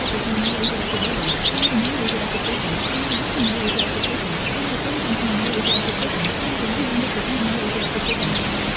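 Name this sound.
birds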